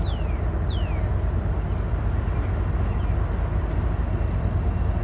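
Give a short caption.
Diesel locomotives hauling a container freight train across a long stone arch bridge: a steady low rumble with no horn.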